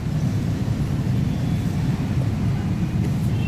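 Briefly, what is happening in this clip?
Steady low rumble of street background noise.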